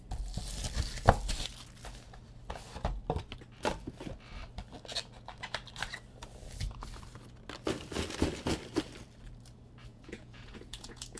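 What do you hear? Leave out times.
Hands tearing open Panini Luminance football card packaging and foil packs: bursts of tearing and wrapper crinkling among scattered small clicks and rustles.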